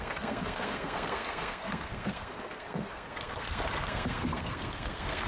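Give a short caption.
Canoe being paddled on a river.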